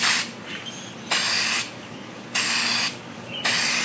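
Aerosol spray can of primer hissing in four short bursts of about half a second each, with short pauses between; the first burst is fainter.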